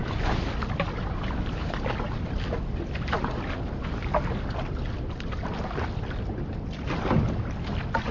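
Water splashing and washing around an outrigger canoe (va'a) being paddled, with short splashes at irregular intervals of roughly a second, over a steady low rumble.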